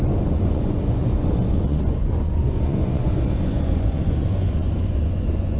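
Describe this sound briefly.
Yamaha R1's inline-four engine through a Graves aftermarket exhaust, running at steady cruising revs, with wind noise on the onboard camera.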